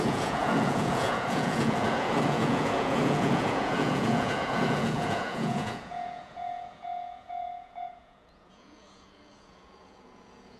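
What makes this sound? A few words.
level crossing, train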